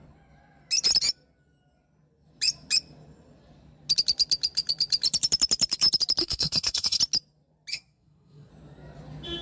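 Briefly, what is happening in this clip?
Rosy-faced (peach-faced) lovebirds calling: shrill, high chirps in short rapid bursts.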